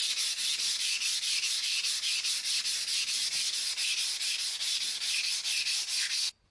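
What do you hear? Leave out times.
Cast-iron drill press table being sanded with quick, rhythmic back-and-forth strokes.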